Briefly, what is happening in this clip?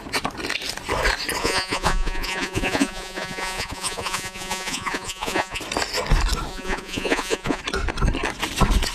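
Close-miked eating of sauced bone marrow: wet chewing, smacking and slurping, made up of many small crackly clicks.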